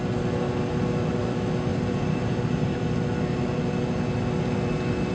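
Cabin noise of an MD-83 airliner in its climb: the steady sound of its rear-mounted turbofan engines and rushing air, with a few held engine tones over it.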